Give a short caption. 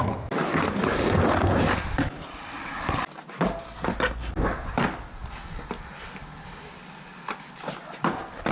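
Skateboard on concrete: wheels rolling with a gritty noise, broken by several sharp knocks as the board slaps down and the deck clacks.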